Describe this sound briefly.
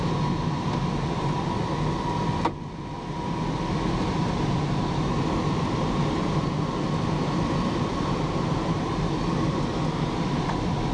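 Steady rush of airflow around the cockpit of a Schleicher K8 glider in flight.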